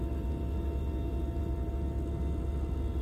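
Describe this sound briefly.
Helicopter cabin noise heard from inside in flight.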